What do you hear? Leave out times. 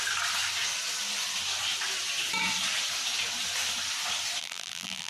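Steady sizzling hiss of fish frying in mustard oil, with water being poured into a small steel bowl and a spoon stirring in it.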